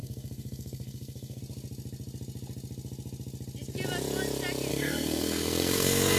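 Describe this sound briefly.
A 110 cc quad's engine idling.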